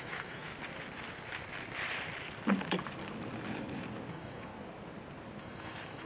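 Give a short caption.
Steady high-pitched chorus of insects chirping.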